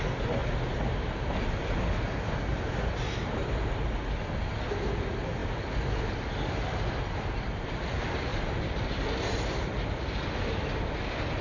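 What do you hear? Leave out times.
Freight train's covered hopper cars rolling past close by: a steady rumble of steel wheels on the rails, with scattered clacks as the wheels cross rail joints.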